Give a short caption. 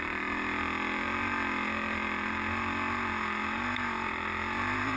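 Polaris Outlaw 500 quad's single-cylinder four-stroke engine running under way on a dirt trail, its pitch rising and falling again and again as the throttle is worked, over a steady rushing noise.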